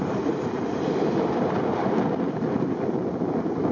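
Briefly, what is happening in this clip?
Strong wind on the microphone over breaking surf, a steady rushing noise.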